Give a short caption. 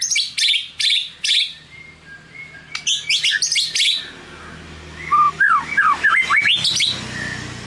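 White-rumped shama singing loudly in phrases with short pauses.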